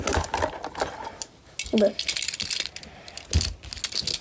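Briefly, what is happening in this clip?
Small die-cast metal toy cars clicking and clinking as they are handled and set down together, a string of irregular light taps.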